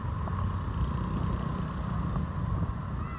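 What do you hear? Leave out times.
Suzuki motorcycle engine running steadily while ridden through city traffic.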